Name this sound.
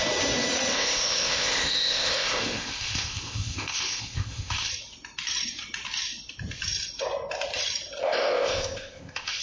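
ratchet wrench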